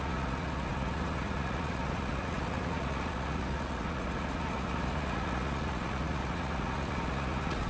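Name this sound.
forklift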